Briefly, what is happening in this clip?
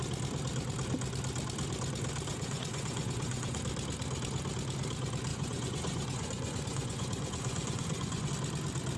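Small inboard engine of a wooden fishing boat idling steadily, a constant low drone with no change in speed.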